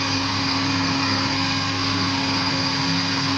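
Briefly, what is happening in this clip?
Electric blender blending frozen coconut with hot water to make coconut milk.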